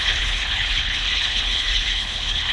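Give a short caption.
A motorcycle riding at speed, heard from a camera mounted on the bike: a steady rush of wind noise over a low rumble from the engine and road.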